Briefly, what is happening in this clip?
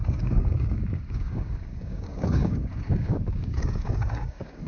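Wind buffeting a helmet-mounted action camera's microphone as a Canyon Torque mountain bike descends a downhill trail, with tyres rolling over gravel and dirt and the bike clattering over bumps.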